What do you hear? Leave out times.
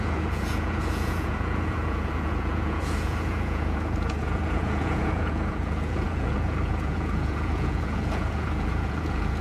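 Diesel engine of an articulated lorry's tractor unit running steadily as it slowly pulls a heavy fairground ride trailer across mud.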